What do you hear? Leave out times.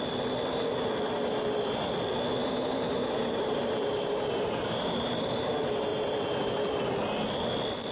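Lindhaus Aria Elite canister vacuum running with its electric power head while picking up debris from carpet. It makes a steady, loud whine with a high tone that wavers slightly.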